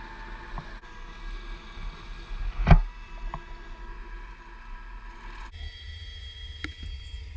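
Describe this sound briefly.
Mobile crane's diesel engine running steadily as it hoists a climber on its hook.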